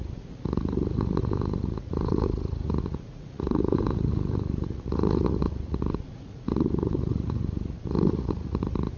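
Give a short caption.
Domestic cat purring steadily.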